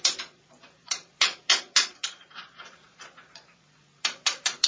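Sharp, irregular metal-on-metal taps and clicks on a steel lathe gib clamped in a machine vise, as it is worked to jar loose a brass gib-lock piece stuck in it. About a dozen taps come in clusters, with a lull in the middle.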